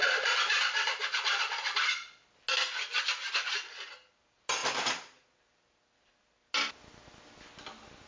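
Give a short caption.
Drill press bit cutting holes through a thin metal flange plate.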